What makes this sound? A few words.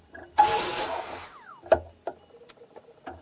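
power saw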